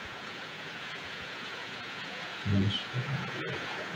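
Steady hiss of rain falling, even and unbroken, with a brief low voice sound a little before the end.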